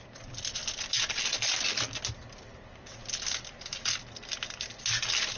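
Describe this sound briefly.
Sports card packs being torn open and their foil wrappers crinkled, with sharp clicks and taps of cards and cardboard being handled.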